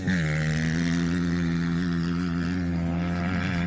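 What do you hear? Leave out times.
Motocross motorcycle engine running at steady high revs.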